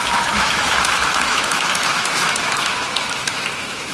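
Audience applauding, dying down over a few seconds.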